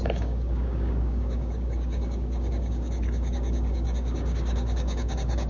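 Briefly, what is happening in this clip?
Caran d'Ache Luminance colored pencil lightly scratching across paper as colour swatches are filled in, over a steady low hum.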